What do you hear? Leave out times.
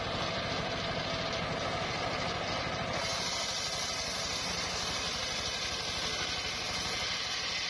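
Homemade circular sawmill running steadily while sawing timber. A sharper, high-pitched cutting hiss rises over the machine's drone in two long stretches and drops back in between.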